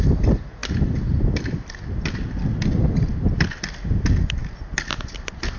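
Skyrunner spring jumping stilts landing on paving in a bouncing run: sharp clacks about twice a second, over a steady low rumble.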